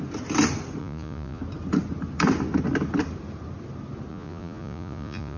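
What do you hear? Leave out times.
Metal clinks and knocks of a motorcycle stator cover and engine parts being handled.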